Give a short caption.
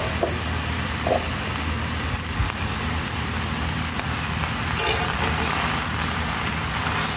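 Chopped spring onions, red chillies and garlic frying in oil in a steel pan.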